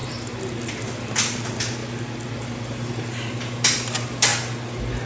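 Table knife cutting through a thin-crust pizza and scraping on the metal pizza pan, a few short rasping strokes with the loudest two near the middle, over a steady low hum.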